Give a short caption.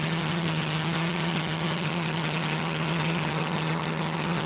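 BMW R1200RT's flat-twin boxer engine running steadily under way, heard from on the motorcycle with road and wind noise.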